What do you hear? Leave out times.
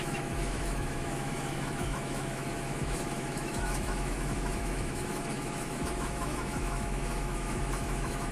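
Hattat 398 tractor's diesel engine running steadily under load as it pulls a mounted moldboard plough through the soil, heard from the cab.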